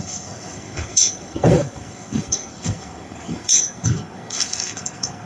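A few quiet footsteps and scattered light clicks and knocks, irregularly spaced, with the loudest thump about one and a half seconds in.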